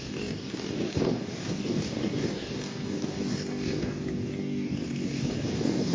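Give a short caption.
Quad bike (ATV) engines running and revving as the machines climb a sand dune, the engine note rising and falling.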